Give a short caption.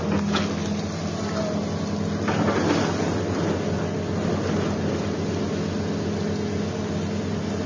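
Hitachi hydraulic excavator's diesel engine running steadily under load as it digs and swings sand and gravel.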